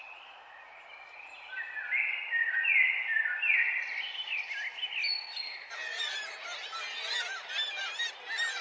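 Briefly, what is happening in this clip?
Birds calling.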